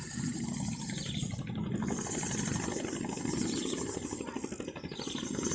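A small engine running steadily with a rapid, even pulsing beat.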